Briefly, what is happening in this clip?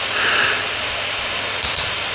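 Computer mouse clicking: about eight short sharp clicks, most of them in quick pairs, over a low steady hiss.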